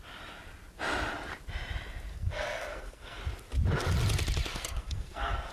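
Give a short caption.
A person breathing hard close to the microphone, drawing several separate breaths.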